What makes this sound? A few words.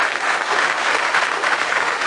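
applause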